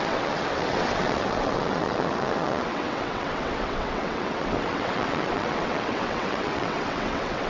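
Small waves breaking and washing in over a sandy beach: a steady rush of surf.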